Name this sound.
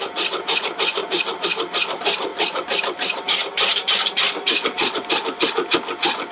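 vegetable chopper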